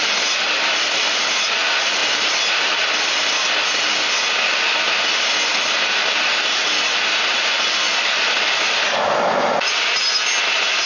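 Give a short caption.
Makita miter saw cutting a row of closely spaced kerfs in a wood block: a steady, even saw noise.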